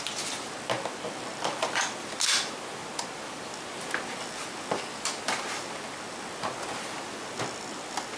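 Scattered light plastic clicks and knocks from a laptop's casing being handled, with a sharp click about two and a half seconds in. The laptop is turned over and set down on a glass desktop.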